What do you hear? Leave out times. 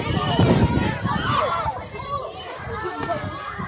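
Children's voices talking and calling out over one another, over a low rumble of footsteps and handling noise from a phone carried while walking.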